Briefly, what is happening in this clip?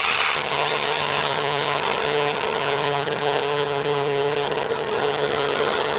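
Boeing VC-25 (Air Force One, a Boeing 747) on the ground with its jet engines running.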